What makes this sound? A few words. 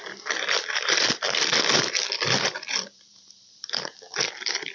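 plastic bag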